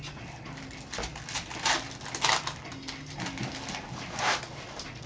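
Foil trading-card pack crinkling and tearing open in gloved hands, with a few short rustles about two seconds in and again near the end.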